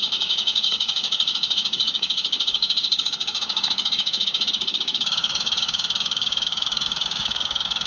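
Frogs calling in a continuous fast, high-pitched trill, the chorus shifting slightly about halfway through.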